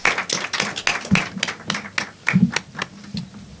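Sparse hand clapping: separate claps at about three or four a second, thinning out and dying away about two and a half seconds in.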